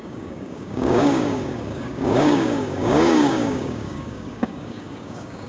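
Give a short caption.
A pack of motorcycles idling and rolling off together.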